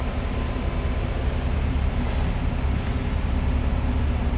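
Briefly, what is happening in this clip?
Steady low drone of a LiAZ city bus's engine running, heard inside the passenger cabin, with a few faint clicks.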